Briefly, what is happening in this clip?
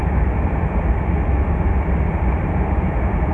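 Boeing 747-400 cabin noise: a faint low rumble.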